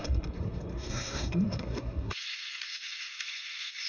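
Rustling and rubbing as a paddle overgrip and its plastic wrapper are handled. About two seconds in, the sound changes abruptly to a thin steady hiss with a couple of faint clicks.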